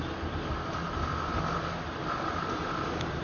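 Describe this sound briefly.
Motorcycle riding at speed: the engine runs steadily under heavy wind and road rush on the mic, with a steady tone that fades in and out several times.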